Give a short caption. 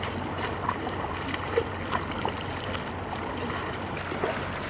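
Small waves washing in the shallows of a sandy beach, a steady wash with a few faint splashes.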